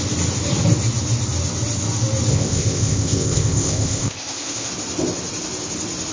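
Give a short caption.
A steady low mechanical hum with a couple of clinks from a steel pot being set down.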